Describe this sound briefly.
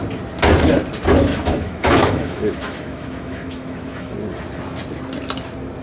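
Bass being put into a plastic laundry basket on a weigh-in scale.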